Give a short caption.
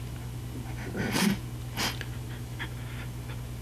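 A man crying, with short, sharp, sniffling breaths.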